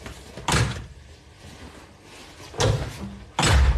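Apartment front door being shut and handled: three loud thuds, one about a second in and two close together near the end, the last the loudest.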